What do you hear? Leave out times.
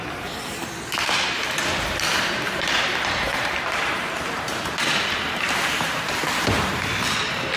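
Ice hockey play in an arena.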